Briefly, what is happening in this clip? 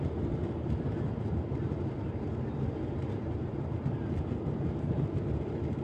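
Cabin noise inside a Ryanair Boeing 737 climbing just after takeoff: a steady, low rumble of the jet engines at climb power, with rushing airflow.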